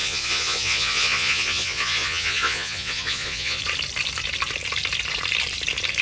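Stuffed crab shells deep-frying in hot oil in a steel wok: a steady, crackling sizzle.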